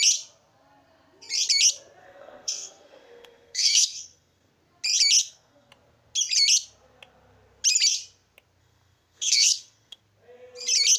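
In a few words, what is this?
lovebird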